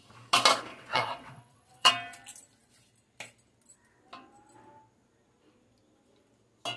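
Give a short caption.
Bangles clinking and a hand rubbing and knocking in a metal bowl as ghee is rubbed into flour for dough.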